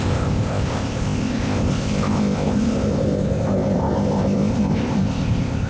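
Car-wash pressure washer running: a steady hiss of spraying water over the hum of its motor.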